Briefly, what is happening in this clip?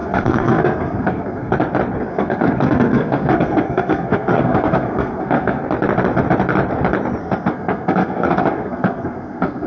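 Fireworks display going off: a continuous run of bangs and crackles in quick succession.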